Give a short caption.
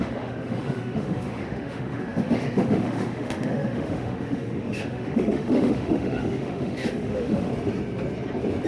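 Seoul Metro Line 4 electric train running, heard from inside a carriage.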